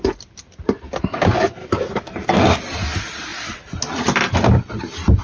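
Cardboard box flaps being pulled open and handled: scraping and rubbing of cardboard, with a stretch of sliding from about two to four seconds in and several light knocks.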